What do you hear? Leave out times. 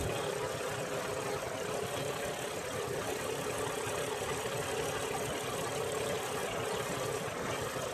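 Motorised outrigger boat's engine running steadily under way, a constant drone with wind and water noise.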